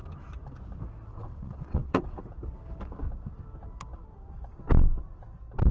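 A car's cabin with the engine idling as a low rumble, broken by a few sharp clicks and two loud, deep thumps near the end.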